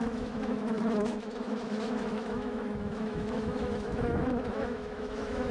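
Honeybees buzzing around an opened hive: a steady drone close to the microphone.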